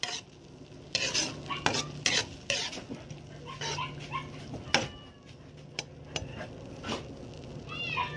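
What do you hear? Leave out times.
Quail eggs being stirred in a sizzling wok: a spatula scrapes and knocks against the pan in irregular sharp clicks over the sizzle of the sauce.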